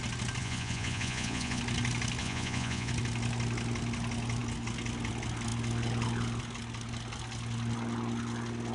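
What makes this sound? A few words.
aircraft engine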